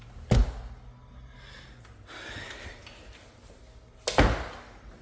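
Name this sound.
door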